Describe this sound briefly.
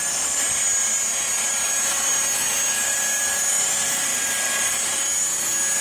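Rotary polisher with a wool pad running on a car's paint, buffing out swirl marks.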